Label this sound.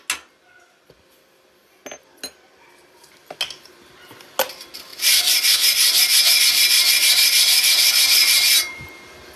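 slag chipping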